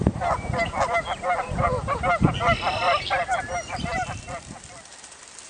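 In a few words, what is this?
sandhill crane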